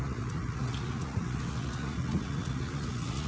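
Steady low hum of a Hyundai hatchback's engine and tyres on the road, heard from inside the cabin as the car drives along in third gear.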